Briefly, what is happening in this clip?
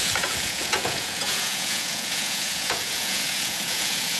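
Brown-rice stir fry sizzling in a cast iron skillet while a slotted metal spatula stirs it, clicking and scraping against the pan now and then.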